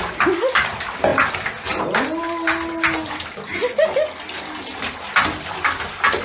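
Water poured from a plastic jug splashing over a wet German Shepherd and into a bathtub, in repeated short splashes. A few short whines come in between, the longest about two and a half seconds in.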